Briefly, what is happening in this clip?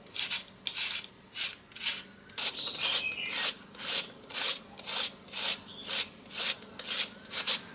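Raw peeled potato grated on a stainless steel grater.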